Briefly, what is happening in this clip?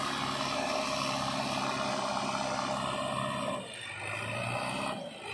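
JCB 3DX backhoe loader's diesel engine running steadily as the machine drives.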